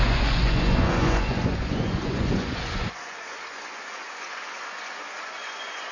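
Jeep Wrangler running hard through a mud-pit puddle, its engine and the water splashing off the tyres, cutting off suddenly about two and a half seconds in. A quieter, steady hiss like applause follows.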